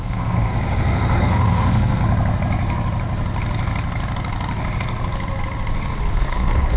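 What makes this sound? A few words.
engine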